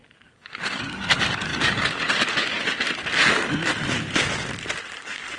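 Dry twigs and leaves crackling and rustling close to the microphone, a dense run of small snaps that starts about half a second in and dies away near the end.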